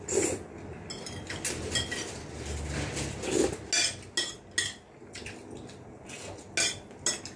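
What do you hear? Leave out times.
Metal spoons and forks clinking against plates and bowls during a meal.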